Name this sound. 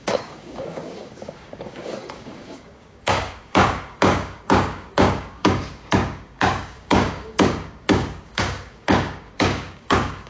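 impact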